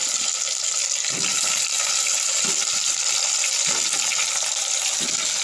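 Oil sizzling steadily in a clay pot as whole raw mangoes go in on top of sautéing shallots, garlic and tomato, with a few soft knocks as the mangoes are set down.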